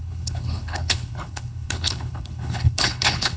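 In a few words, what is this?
nuts and spacers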